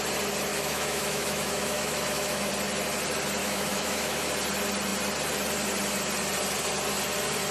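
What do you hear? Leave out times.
Ship's emergency generator six-cylinder diesel engine running steadily and loudly at speed on a test run, started by hand in local mode. The sound is one unchanging drone with no rise or fall in speed.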